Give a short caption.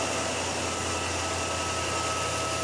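Diesel-electric locomotive idling steadily: a constant low engine hum with a thin whine above it.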